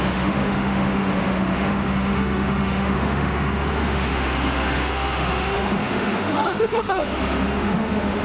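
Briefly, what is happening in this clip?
Hyundai 210 crawler excavator's diesel engine running at a steady speed, an even, constant hum.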